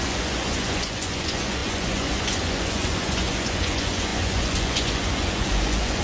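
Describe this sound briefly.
Steady heavy rain falling in a thunderstorm.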